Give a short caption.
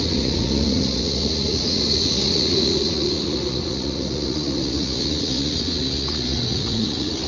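Berlin S-Bahn class 480 electric train pulling into a station.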